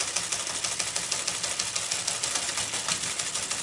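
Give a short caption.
Typewriter typing text at a fast, even rate.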